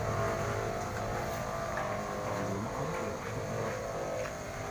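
A faint, steady low hum, with a few light clicks.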